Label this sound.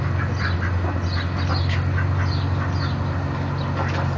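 duck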